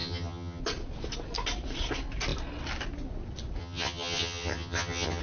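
Eating sounds: snails and rice being eaten by hand from a steel plate, with irregular sharp clicks of snail shells and small mouth sounds.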